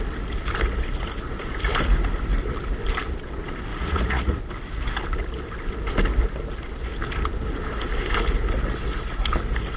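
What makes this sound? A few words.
kayak paddle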